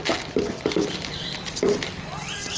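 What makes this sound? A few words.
pouring sand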